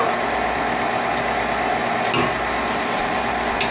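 Electric stand mixer motor running steadily while it mixes bread dough, a constant hum, with a couple of light clicks about two seconds in and near the end.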